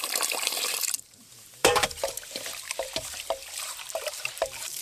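Water pouring into a rice cooker's inner pot, stopping about a second in. Then rice being washed by hand in the water: a loud first splash, followed by irregular short swishes and splashes.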